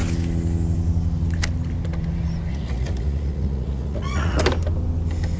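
Bow-mounted electric trolling motor running at low speed, a steady hum. A brief bird call comes about four and a half seconds in, with a few light clicks scattered through.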